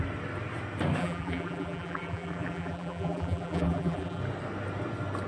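Two sharp metallic knocks of a steel bowl against the cooking pot and stovetop, the louder about a second in and another near four seconds, while coriander is added to the salan. A steady hiss runs underneath.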